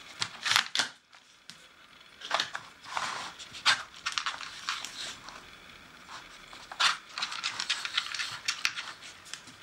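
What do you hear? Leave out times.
Dog nosing and pawing at a plastic Nina Ottosson treat puzzle: plastic tiles and pegs clattering, knocking and sliding on the board in irregular bursts.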